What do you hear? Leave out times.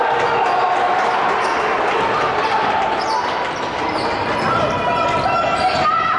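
Basketball game play in a large echoing gym: the ball bouncing on the wooden court and players and coaches shouting to one another, on and off throughout.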